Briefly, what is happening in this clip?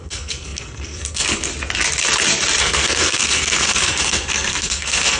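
Clear plastic wrapping crinkling and rustling as it is pulled off a new cricket bat's blade.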